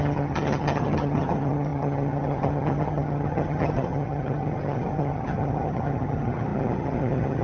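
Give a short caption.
Running noise of a JR 103-series electric train heard from inside the car.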